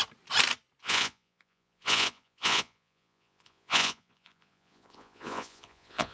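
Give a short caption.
Power drill driving the screw of a clamp-on tyre bead breaker in repeated short bursts with pauses between them, running the clamp down to push the tyre's bead off the rim.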